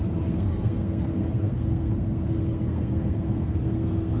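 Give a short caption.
Airliner cabin noise of a Boeing 737-800 climbing out just after take-off: its CFM56-7B turbofans at climb thrust give a steady roar with a constant hum running through it.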